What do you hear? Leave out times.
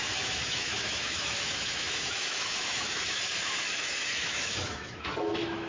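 Kitchen tap running into a sink while hands are washed.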